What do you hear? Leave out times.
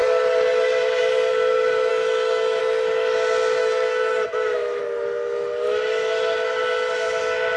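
Whistle of Tweetsie Railroad's steam locomotive No. 12, a narrow-gauge 4-6-0, sounding one long chord of several notes.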